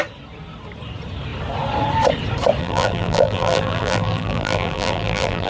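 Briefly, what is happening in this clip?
Cleaver chopping green onions on a thick round wooden chopping block.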